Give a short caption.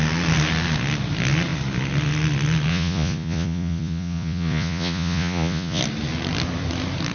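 Several 450cc single-cylinder four-stroke sport quads racing, their engines revving up and down through the gears.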